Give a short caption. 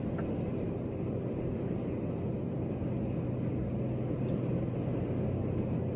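A vehicle running steadily, with an even engine hum and road noise.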